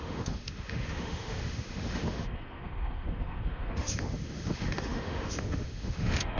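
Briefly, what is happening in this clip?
Wind buffeting the microphone of a mountain bike's handlebar-mounted camera as the bike rolls fast over a dirt trail, with tyre noise and frequent short clicks and rattles from the bike over bumps.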